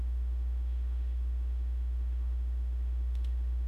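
Steady low electrical mains hum with a row of even overtones, from the recording setup. A couple of faint mouse clicks come near the end.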